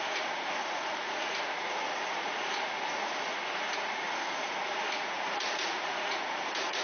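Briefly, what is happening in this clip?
G&E 20-inch mechanical shaper running, its ram stroking back and forth with a steady mechanical clatter and regular ticking, and louder sharp clacks here and there.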